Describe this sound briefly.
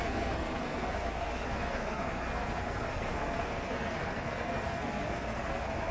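Tiara 50 Coupe motor yacht's engines running steadily at low speed: a low rumble with a steady hum over a haze of water and wind noise.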